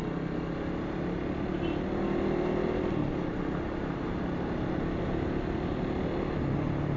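Steady riding noise from a motorcycle in city traffic, picked up by a camera-mounted mini shotgun mic: wind rush over a low engine hum, with the helmet's air vents open.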